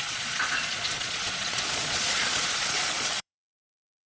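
Small peeled shrimps frying in hot mustard oil: a steady sizzle with faint crackles, which cuts off suddenly a little over three seconds in.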